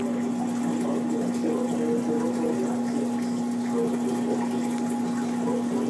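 Saltwater aquarium's circulation running: steady water flow with a constant electrical hum from the pump.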